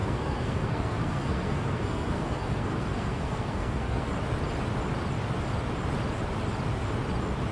Outlet Chute, Council Bluff Dam, Missouri, USA - Outlet Chute
Recording at base of Council Bluff Dam near outlet chute.